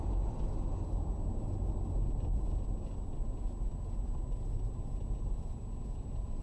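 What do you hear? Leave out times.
Road and engine noise of a moving car heard from inside through a dashcam microphone.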